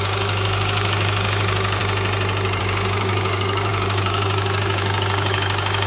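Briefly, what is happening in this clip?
Subaru flat-four (boxer) engine idling steadily with a fast, even metallic knocking from piston slap. The owner considers this normal for these engines and notes that it can be mistaken for rod knock.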